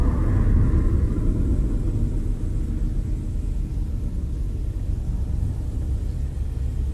Ginučiai, Lithuania, land reclamation tube - land reclamation tube
small microphones placed in the land reclamation tube